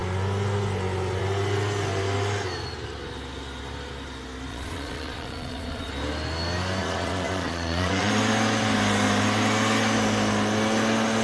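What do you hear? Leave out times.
Small two-stroke engine of a backpack motorized mist blower running while it fogs insecticide over cabbage, its speed shifting up and down.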